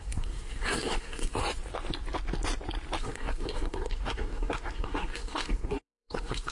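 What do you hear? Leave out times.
Close-miked eating: wet chewing and biting of soft, fatty braised pork knuckle skin and meat, full of sharp mouth clicks and smacks.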